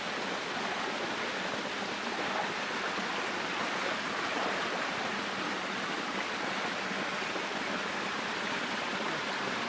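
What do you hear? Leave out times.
Water rushing and splashing steadily in a shallow catfish nursery tank as workers wade through it with a net; an even, continuous wash with no pauses.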